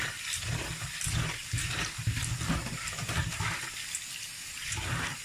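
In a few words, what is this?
washing beans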